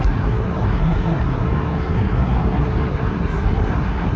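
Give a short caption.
Steady low road rumble of tyres and wind heard inside the cabin of an electric Tesla cruising at highway speed, about 50 mph, with no engine sound.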